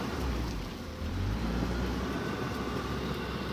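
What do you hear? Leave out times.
Komatsu D31P bulldozer's diesel engine running steadily under load.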